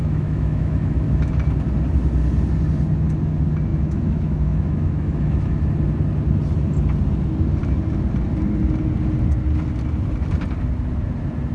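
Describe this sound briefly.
Volvo FH 500 truck's 13-litre six-cylinder diesel running steadily on the road with a low rumble.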